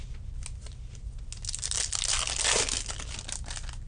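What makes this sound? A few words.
card pack wrapper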